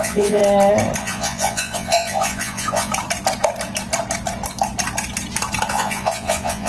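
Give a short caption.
Eggs being beaten with a fork in a glass bowl: the fork clicks against the glass over and over in a fast, even rhythm.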